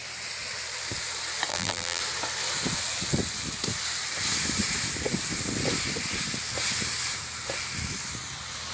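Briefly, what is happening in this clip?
Onion-tomato masala sizzling in a metal pot, with a metal slotted ladle scraping and knocking against the pot as it is stirred.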